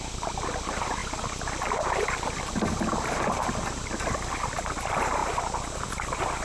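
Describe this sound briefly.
Kayak paddle strokes.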